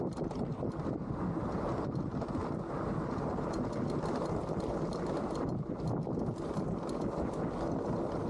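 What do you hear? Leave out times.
Wind buffeting the microphone over tyre noise from a motorized bike riding over loose sand, gravel and rocks, with frequent small clicks and rattles.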